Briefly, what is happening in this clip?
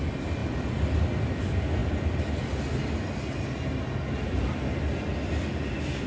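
Freight train of autorack cars rolling past at close range: a steady, loud rumble of steel wheels on the rails, with occasional clacks.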